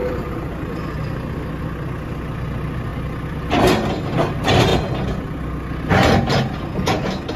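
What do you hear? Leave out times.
JCB 3CX backhoe loader's diesel engine running as the backhoe digs.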